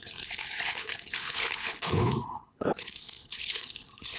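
Rough rustling and scraping noise close to the microphone, in two long stretches with a short, lower swoosh between them about two seconds in.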